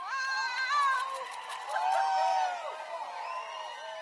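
A crowd cheering and whooping, several high voices calling out over one another, loudest about a second in and again around two seconds in.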